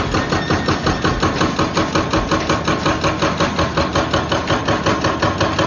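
A fast, steady run of sharp knocks, about seven a second, over a steady tone.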